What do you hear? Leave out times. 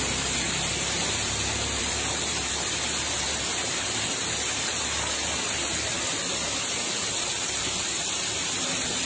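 Steady rush of fast-flowing floodwater, an even hiss.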